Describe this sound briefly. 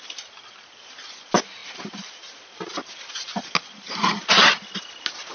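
Workshop handling noise: plastic spring clamps being worked onto a glued pine block.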